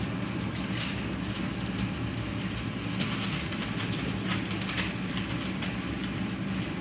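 Newspaper crinkling and rustling in short bursts as three-week-old boxer puppies scramble over it, over a steady low hum.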